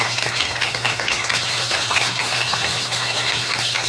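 Congregation applauding, with sharp nearby claps coming about five a second.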